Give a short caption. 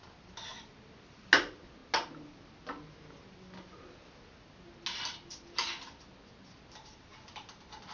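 Scattered sharp clicks and knocks of a drink can and small magic props being handled, with softer rustling in between.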